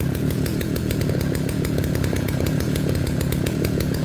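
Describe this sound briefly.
Kioritz RMB343D brushcutter's 34 cc single-cylinder two-stroke engine, with a 37 mm bore, running at a steady speed.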